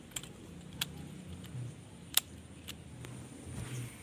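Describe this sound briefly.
Baitcasting rod and reel being handled: scattered sharp clicks and light rattles.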